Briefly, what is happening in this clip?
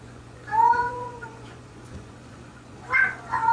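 Cats trading drawn-out meows in three spells, the pitch of each meow bending up and down, as in a chatty quarrel between them.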